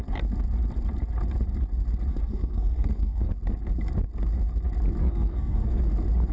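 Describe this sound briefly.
Wind and road rumble on the microphone of a bike-mounted action camera as a mountain bike rides a rough dirt forest trail: a loud, steady low rumble with occasional sharp knocks from bumps.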